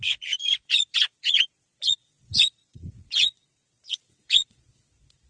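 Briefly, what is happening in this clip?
Javan myna (jalak kebo) calling.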